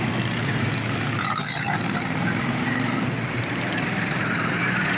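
Racing ride-on lawnmowers' small engines running faintly in the distance as the mowers drive away down the track, a low hum under a steady wash of noise.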